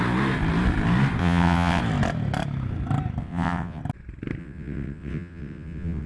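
Honda XR 250 Tornado dirt bike's single-cylinder four-stroke engine revving up and down as it ploughs through a flooded stream, with loud splashing water. After a cut about three and a half seconds in, a motorcycle engine runs steadily at low revs.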